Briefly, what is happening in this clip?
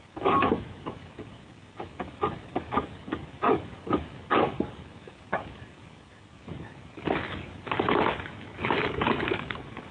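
An egrek pole sickle hacking and tugging at oil palm fronds in the crown: a run of short, sharp cutting knocks and leaf rustles.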